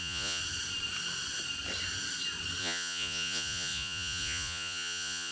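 A steady, high-pitched chorus of insects, crickets or cicadas, droning without a break, with a couple of faint clicks near the middle.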